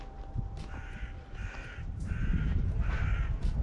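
A crow cawing four times in quick succession, harsh calls about half a second apart, over a low rumble that grows louder in the second half.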